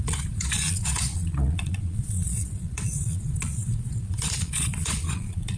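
Spyderco ultra-fine ceramic stone on a KME guided sharpener drawn lightly across a knife edge in the polishing stage: faint, irregular scraping strokes and small clicks over a steady low hum.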